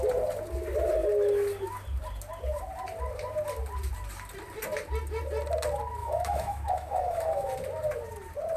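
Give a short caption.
Several caged zebra doves cooing over one another: long, steady low coos alternate with rapid trilled coos.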